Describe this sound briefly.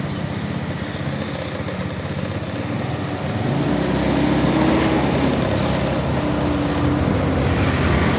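Street traffic heard from a moving scooter: car and motorbike engines running and passing.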